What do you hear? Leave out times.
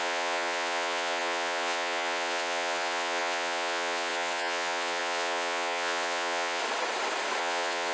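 A small stream running high after heavy rain, rushing over a little waterfall: a steady, even rush of water with no change throughout.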